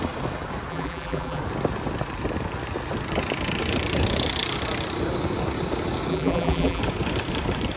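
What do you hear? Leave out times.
Vehicle engine running at road speed.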